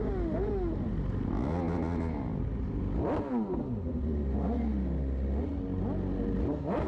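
Several superbike engines revved at once, their pitch rising and falling in quick overlapping throttle blips over a steady low rumble. Two sharp high revs stand out, about three and six and a half seconds in.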